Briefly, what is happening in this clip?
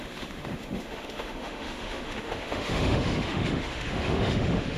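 Electric mountain bike riding fast down dry singletrack: knobby tyres crunching over fallen leaves and dirt, the bike rattling over bumps, and wind rushing over the camera microphone.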